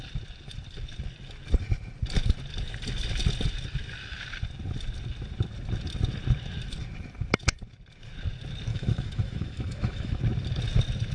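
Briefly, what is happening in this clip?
Mountain bike riding fast down a dirt trail, heard from a camera on the rider or bike: a steady rumble of tyres and wind on the microphone, broken by frequent clattering knocks as the bike hits bumps and lands jumps.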